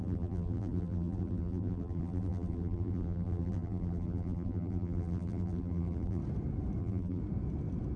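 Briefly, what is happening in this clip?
Boeing 787-9 takeoff roll and lift-off heard from inside the cabin: a steady, loud rumble of the GEnx-1B engines at takeoff power.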